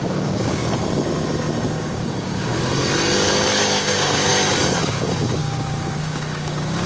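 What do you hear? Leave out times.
Honda ATV's single-cylinder four-stroke engine running steadily under way.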